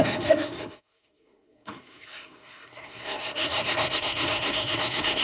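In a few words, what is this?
file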